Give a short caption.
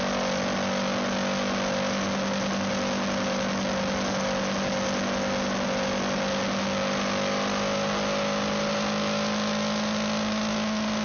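Yamaha MT-125's 125 cc single-cylinder four-stroke engine running at a steady cruise, with wind rush over the bike-mounted microphone.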